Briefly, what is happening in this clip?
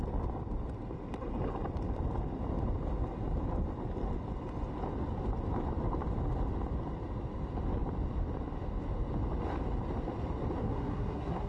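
Hurricane-force wind and driving rain: a loud, steady heavy rush of wind buffeting the microphone, with scattered sharp ticks of rain and spray striking.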